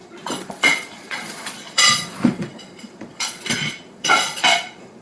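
A string of sharp clinks and knocks of hard objects, about eight in five seconds at an uneven pace, some of them with a short ringing tone like dishes or utensils striking each other.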